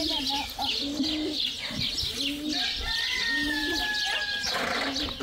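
Birds calling: a quick run of high chirps repeating throughout, with short, lower-pitched calls between them, and a brief burst of noise near the end.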